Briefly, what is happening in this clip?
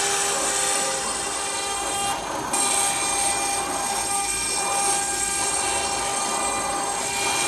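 CNC router spindle running with a steady high whine while its small router bit cuts into a wooden board, with the rasping of wood being machined throughout.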